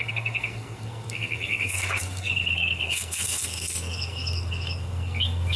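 A small bird calling faintly in short, rapid trilled chirps, phrase after phrase about a second apart, with a few sharp clicks in the middle and a low steady hum underneath.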